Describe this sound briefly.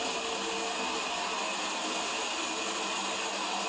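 Sawmill saw running steadily: a continuous, unbroken whirring noise.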